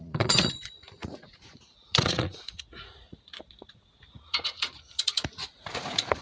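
Steel hand tools clinking and clicking as the forcing screw of a three-jaw puller is tightened to press out a tie rod end. There are a few sharp clinks in the first couple of seconds, then a run of quick clicks from about the middle on.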